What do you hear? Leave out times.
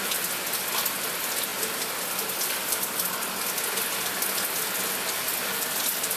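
Steady rain: a dense patter of individual drops ticking on a surface over an even hiss, unchanging throughout.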